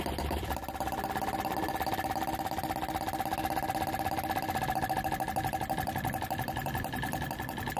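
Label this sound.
model engine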